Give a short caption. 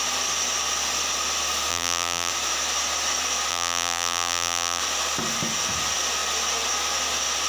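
Table saw running with a steady high whine.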